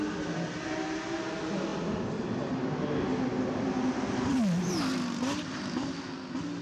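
Two GT race cars passing at speed with their engines running at high revs. About four seconds in, the loudest point, the engine pitch falls sharply and then climbs again as they go past, with a brief crackle.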